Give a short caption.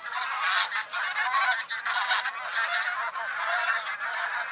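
A flock of white domestic geese honking, many calls overlapping without a break.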